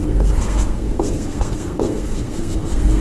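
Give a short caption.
Marker pen writing on a whiteboard: a run of short scratchy strokes with small taps in between as the letters are drawn.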